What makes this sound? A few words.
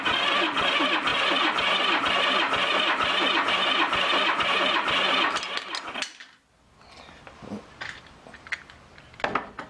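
motorcycle engine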